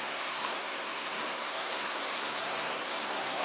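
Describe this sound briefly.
Mae Klang Waterfall, a multi-tiered cascade, pouring over rock ledges: a steady, even rush of falling water that does not change.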